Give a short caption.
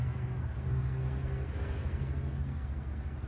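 A vehicle engine idling: a steady low rumble.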